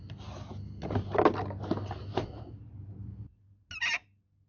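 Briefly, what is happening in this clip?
Liquid being poured from a plastic jug into a hose-end sprayer bottle, with uneven splashing over a steady low hum.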